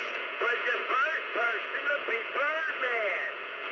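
CB radio transmission: a man's voice comes over the radio through steady static hiss, starting about half a second in and stopping shortly before the end.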